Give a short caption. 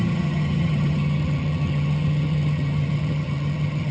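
Airboat's engine and big air propeller running at speed, a loud drone that rises and falls in pitch with the throttle.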